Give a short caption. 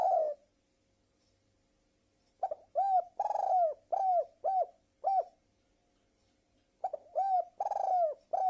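Dove cooing.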